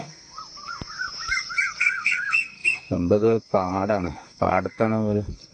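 A bird calling in a quick run of short repeated notes that step upward in pitch, over a steady high chirring of crickets, with voices talking in the second half.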